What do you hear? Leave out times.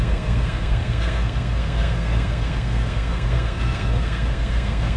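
Steady rain falling on a tin roof, a fine patter over a deep continuous rumble, with no single thunderclap standing out.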